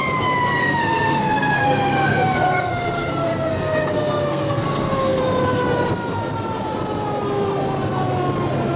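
Fire truck's mechanical siren, held at a high pitch and then winding slowly down over about six seconds, heard from inside the cab over a steady low hum.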